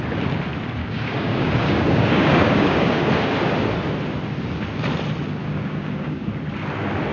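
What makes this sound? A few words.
ocean waves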